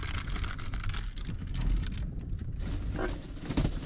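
Close rustling and crinkling with many light clicks as a small plastic packet is handled and things are moved about.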